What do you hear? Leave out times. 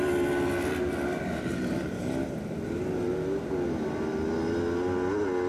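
Several kart cross buggies with 500 cc motorcycle engines racing on a dirt track, engine notes overlapping and rising and falling over and over as the drivers lift off and accelerate through the corners.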